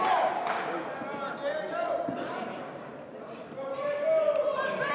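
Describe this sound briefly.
Voices shouting in a large hall during a grappling scramble, with a few thuds of bodies hitting the mat.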